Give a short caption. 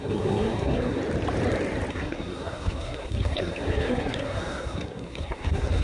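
Wind buffeting the microphone over water sloshing at the shoreline, the wash swelling and fading a couple of times, with a few faint clicks.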